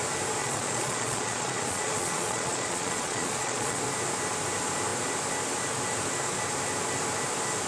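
Laser engraving machine running while it engraves a wood sheet: a steady rush of air noise with faint steady whining tones.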